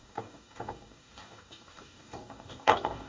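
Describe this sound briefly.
A DS1230Y RAM module's pins being pressed into a 28-pin IC socket: a string of small sharp clicks.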